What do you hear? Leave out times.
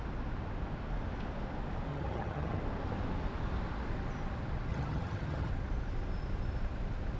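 Car driving in city traffic.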